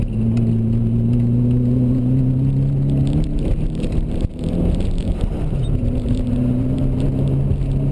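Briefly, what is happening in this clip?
Nissan 240SX engine at speed on a track, heard from inside the cabin.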